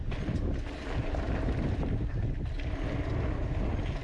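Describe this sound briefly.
Mountain bike riding down a dirt trail: a continuous rumble of knobby tyres on dirt, the bike rattling over bumps, and wind on the microphone, with a steady hum under it.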